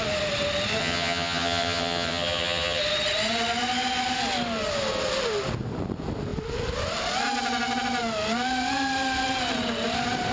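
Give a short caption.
Radio-controlled model airplane's motor and propeller, heard from a camera on board, its pitch rising and falling as the throttle is worked.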